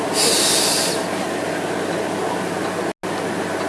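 A short, faint breathy hiss, like a snort or forceful exhale, about half a second in and lasting under a second, over a faint steady background. The sound cuts out completely for an instant just after three seconds.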